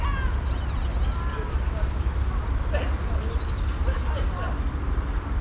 kids are playing behind the bushes, a squeaking tree, young birds in a nest. the sources of these sounds are invisible to me.
(SD702, DPA4060)